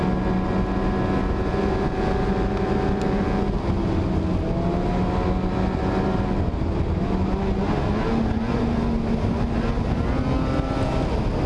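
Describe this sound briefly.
Snowmobile engine running under way.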